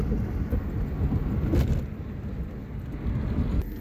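Road and engine noise heard inside a moving car, a steady low rumble, with a single knock about two seconds in. Near the end it drops suddenly to a quieter hum.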